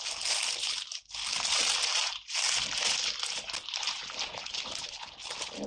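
Dry leaf litter, sphagnum moss and soil substrate crackling and crunching as hands mix them in a plastic bowl. It is a noisy, continuous rustle with two short breaks, about one and two seconds in.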